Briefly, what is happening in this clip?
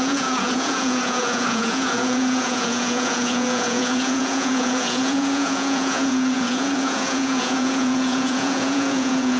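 Vitamix blender running loud and steady, blending strawberries, bananas, dates and water into a smoothie.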